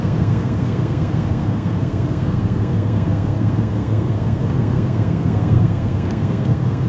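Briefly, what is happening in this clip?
Steady low drone of the ferry Aogashima Maru's engines, heard on deck, with a constant rush of wind and sea over it.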